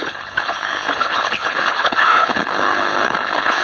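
Medium-wave AM transistor radio's loudspeaker hissing and crackling with static between stations, with a brief humming tone coming through past the middle. The radio's AGC now seems to work after the demodulator diode was found mounted the wrong way round.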